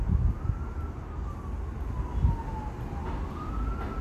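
A wailing emergency-vehicle siren, its single tone slowly rising and falling in pitch, over low dull thumps and rumble.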